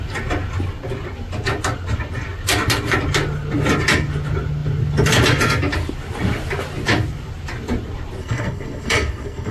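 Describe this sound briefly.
Small handling noises of electrical wires being twisted together by hand and a plastic twist-on wire nut being screwed onto them: scattered soft rustles and clicks.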